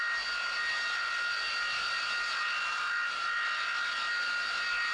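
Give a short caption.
Railroad jet-engine snowblower running: a steady, high-pitched jet whine with several fixed tones over the rushing blast of its exhaust as it blows snow off the track.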